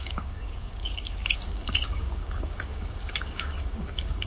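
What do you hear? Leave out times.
Small dog chewing and crunching raw chicken on the bone: faint, wet gnawing with many quick, sharp crunches and clicks throughout.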